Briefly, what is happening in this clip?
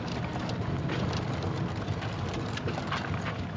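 Cabin noise inside a van driving slowly: a steady low engine and road hum with frequent small clicks and rattles scattered through it.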